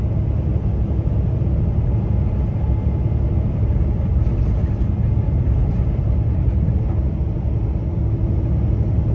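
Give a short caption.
Peterbilt 579 semi-truck driving: a steady low engine and road rumble, heard from inside the cab.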